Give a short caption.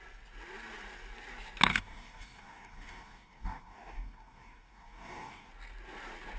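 2012 Zero MX electric dirt bike riding over a rough, rocky dirt trail: a steady rolling rattle of tyres, chain and chassis, with several sharp knocks as it hits bumps and rocks.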